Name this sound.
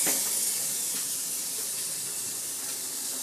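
steam locomotive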